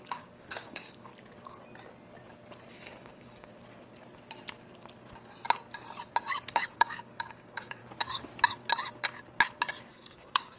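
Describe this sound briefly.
Cutlery clinking and scraping against tableware while someone eats dumpling soup. A few scattered clinks come first.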